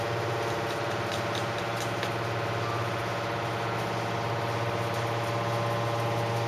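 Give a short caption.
Enerpat AMB T250 hydraulic metal baler compressing mattress springs: its hydraulic power unit hums steadily under load.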